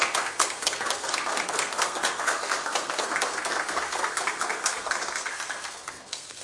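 A small group of people applauding: dense hand clapping starts just after the beginning and dies away near the end.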